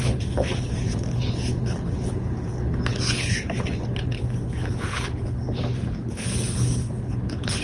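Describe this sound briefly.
Pages of a paperback photobook being turned and smoothed by hand.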